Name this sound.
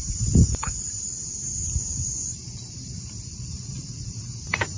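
tableware handling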